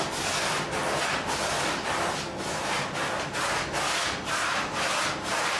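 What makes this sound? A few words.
paintbrush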